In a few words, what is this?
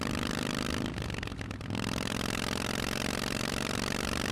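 motorcycle engine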